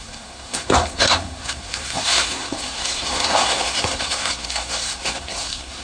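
Handling noise as a foil-wrapped rock with a small tree on it is set down into a plastic pot: a single sharp knock about half a second in, then rustling and crinkling of aluminium foil with a few small clicks.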